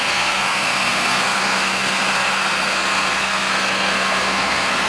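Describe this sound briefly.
Heavy diesel engines of John Deere tractors and a semi truck running steadily as the tractors push and pack corn silage on the pile.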